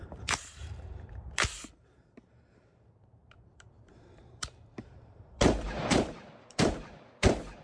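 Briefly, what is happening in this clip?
Gilboa Snake double-barrel AR-15 rifle firing: two single sharp shots early on.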